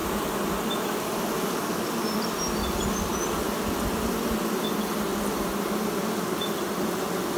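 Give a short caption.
Honeybees buzzing around an open hive, a steady hum of many bees at once.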